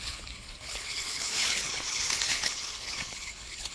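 Homemade DC-motor toy tractor rolling across grass and dry leaves: a faint crackling and rustling of its wheels over the leaf litter, swelling about halfway through.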